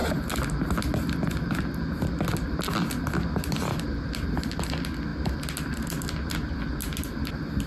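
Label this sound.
plastic packaging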